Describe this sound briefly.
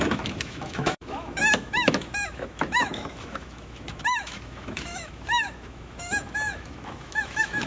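Toddlers playing outdoors: scattered shouts and squeals.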